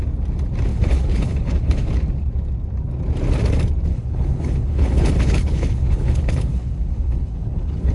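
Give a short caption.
Steady low rumble of a vehicle driving on an unsealed dirt road, heard from inside the cabin: tyre and road noise with the engine under it.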